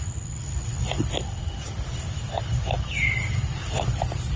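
Outdoor ambience with a steady low rumble, a handful of short sharp ticks and chips, and one brief bird chirp sliding down in pitch about three seconds in.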